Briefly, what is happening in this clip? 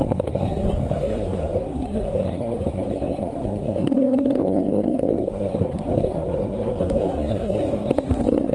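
Beta 300 RR two-stroke dirt bike engine running on a trail, its revs rising and falling with the throttle.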